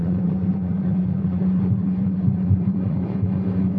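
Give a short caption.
Turbocharged VR6 engine of a VW Golf 3, heard inside the cabin, running steadily at motorway speed.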